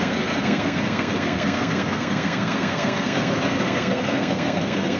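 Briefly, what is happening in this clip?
Kubota DC70 rice combine harvester running steadily under load while cutting and threshing rice: a continuous engine drone with a low hum and the rattle of the cutting and threshing machinery over it.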